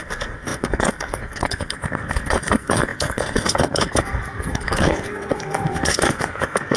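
Eurasian blue tit building its nest inside a wooden nest box: a rapid, irregular run of scratches, rustles and sharp clicks as it works the dry grass and moss and its claws scrape on the wood.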